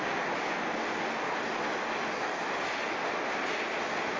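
NYC Subway R32 train, stainless-steel Budd-built cars, pulling out along an underground station platform and picking up speed. A steady loud noise of steel wheels running on rail, with some clatter and wheel squeal.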